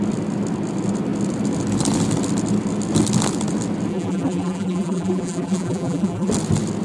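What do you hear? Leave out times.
A car being driven: steady engine and road noise.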